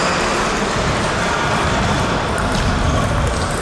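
Reverberant sports hall background: a low murmur of voices with a few faint clicks of table tennis balls from nearby tables.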